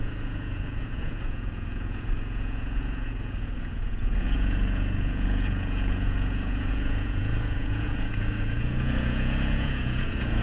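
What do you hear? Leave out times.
Arctic Cat 454 ATV's single-cylinder four-stroke engine running while riding over snow-covered ice.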